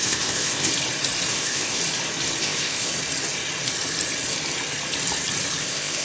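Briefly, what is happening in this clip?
Bathroom tap running steadily into a sink, with small splashes as hands scoop up warm water to rinse a face scrub off the face.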